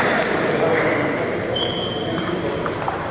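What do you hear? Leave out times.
Table tennis ball clicking off paddles and table in an irregular run of sharp ticks during a rally, with clicks from games at other tables.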